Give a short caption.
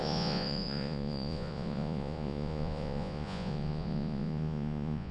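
Automatic car wash machinery running.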